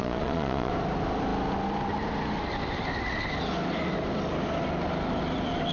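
Go-kart engine running hard, heard onboard, its pitch dipping and rising as the kart slows for and powers out of corners.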